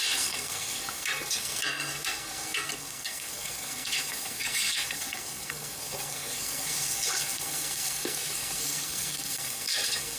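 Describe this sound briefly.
A steel spatula stirs and scrapes against the inside of a 15-litre steel cook pot while onions fried golden brown, with mint and coriander leaves, sizzle in oil.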